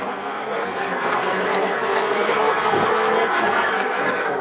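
Commercial steel spiral bevel gearbox of a pedal boat's 8:1 step-up drive, cranked by hand. It runs with a steady, quiet whir and eases off near the end.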